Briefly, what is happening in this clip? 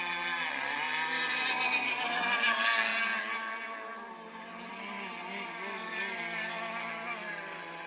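Radio-controlled racing boats running flat out, their motors whining at a high pitch.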